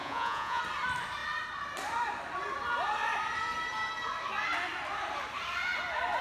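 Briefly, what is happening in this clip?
Futsal game: players shouting and calling to each other, with thuds of the ball being kicked and bouncing on the hard court floor.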